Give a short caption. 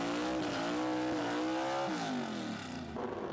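Drag-race cars doing burnouts, their engines revved hard while the rear tyres spin and smoke, the engine pitch swinging up and down.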